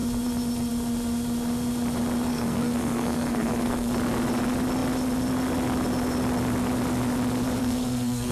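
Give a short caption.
QAV400 quadcopter's electric motors and propellers in flight, heard loud and close from the camera on board: a steady hum with one strong unchanging tone.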